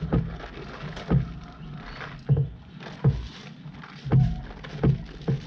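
Handfuls of sticky rice being scooped from a plastic colander and dropped onto banana leaves lining a pot: a series of soft thumps, roughly one a second.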